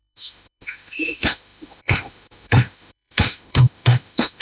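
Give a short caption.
Typing on a computer keyboard.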